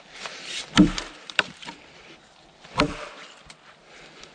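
An axe chopping into a felled log: two hard strikes about two seconds apart, each a sharp crack with a short thud, and a third strike just at the end.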